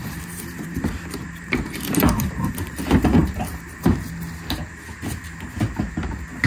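Scattered plastic knocks, clicks and scrapes as a new headlight assembly is handled and set into its mounting in the car's front end.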